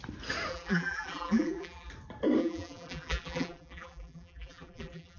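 Wet squelching of bare hands kneading rice and fish curry on steel plates, with small clicks and eating sounds. A brief louder noise comes about two and a half seconds in.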